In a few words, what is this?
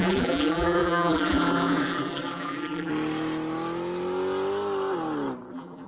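car engine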